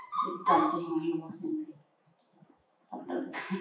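Baby macaque whimpering in a short, wavering cry about half a second in.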